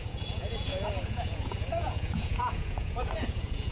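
Volleyball rally on an outdoor court over a steady low rumble, with short shouts from players and onlookers. A single sharp smack of the ball being struck comes a little past the middle.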